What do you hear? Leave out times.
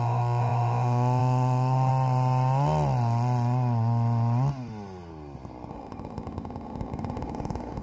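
G660 chainsaw, a Chinese clone of the Stihl MS660 with a big two-stroke engine, cutting pine logs at high revs.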